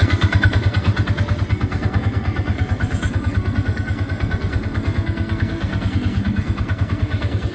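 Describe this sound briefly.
Polaris side-by-side's engine running steadily, a rapid even run of firing pulses heard from the cab.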